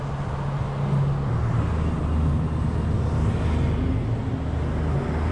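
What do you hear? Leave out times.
Road traffic.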